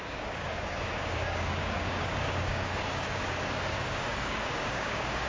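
Steady rushing noise of a railway station, with a low hum underneath that drops away about three and a half seconds in.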